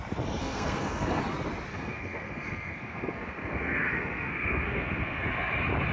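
Wind buffeting the microphone, with the jet engines of an approaching British Airways Boeing 787-9 on final approach, Rolls-Royce Trent 1000s, growing louder from about three and a half seconds in as a rising whine over a low roar.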